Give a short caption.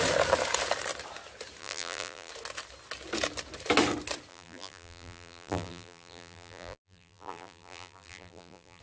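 Small black shellfish clattering and rattling against a metal cooking pot as they are scooped and handled, in sharp bursts of clicks and knocks.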